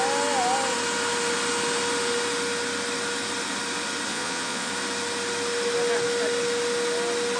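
Canister vacuum cleaner running steadily: a constant motor whine over an even rushing hiss of air.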